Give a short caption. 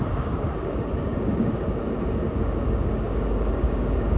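Class 43 HST power car's diesel engine running as the train moves slowly along the platform.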